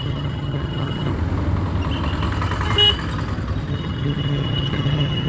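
Motorcycle riding through city traffic: steady low engine and road noise, with a short horn toot about two and a half seconds in.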